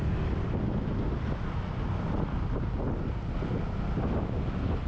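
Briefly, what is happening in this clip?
Motor scooter riding in heavy traffic: a steady low rumble of engine, tyre and wind noise, with large trucks running close alongside.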